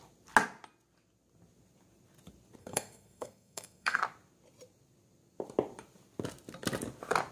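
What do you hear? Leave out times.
A metal spoon mixing cut fruit in a white ceramic plate: irregular clinks and scrapes of the spoon against the plate.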